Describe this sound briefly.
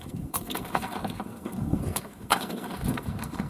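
Rustling and scattered clicks and knocks as live yabbies are picked by hand out of a collapsible mesh net trap lying on a plastic surface.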